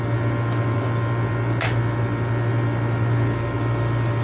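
Steady low hum with a single light click about two seconds in.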